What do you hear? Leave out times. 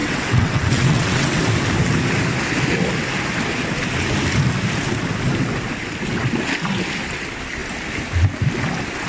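Small sea waves washing and splashing against shoreline rocks, a steady rush with wind rumbling on the microphone in uneven gusts.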